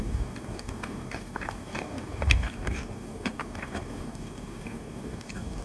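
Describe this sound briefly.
Close-up chewing of a mouthful of yogurt-stuffed peach with a crunchy topping: irregular small crunchy clicks, with a few louder dull low thumps.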